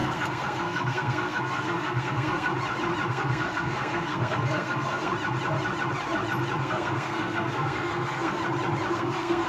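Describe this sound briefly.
Ursus 1224 tractor's six-cylinder diesel cold-starting at −20 °C without any pre-heating.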